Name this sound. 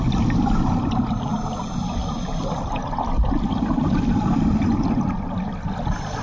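scuba regulator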